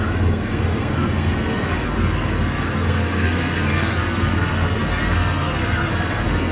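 Dark ambient soundscape: a steady deep rumble under a wind-like rushing noise that swells and fades every second or two.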